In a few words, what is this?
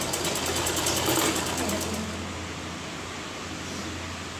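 sewing machine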